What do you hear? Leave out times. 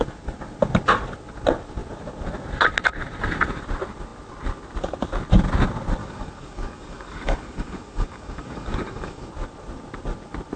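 Clear plastic deli-cup lid being prised off and handled by hand: a handful of sharp plastic clicks and snaps.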